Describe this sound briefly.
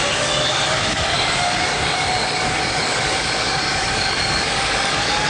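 Boeing 757-200 jet engines whining as the airliner taxis and lines up.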